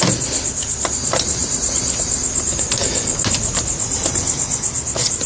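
A screwdriver loosening bracket screws in the metal chassis of a Yamaha CR-2020 receiver: a handful of light, scattered clicks and taps. Under them runs a steady, high-pitched pulsing whine.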